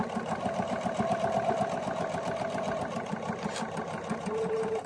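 Domestic sewing machine running at a steady speed, stitching a straight seam through jacquard fabric with a fast, even stitching rhythm; it stops shortly before the end.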